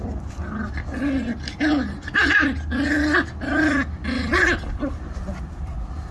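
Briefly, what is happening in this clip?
Beagles play-fighting.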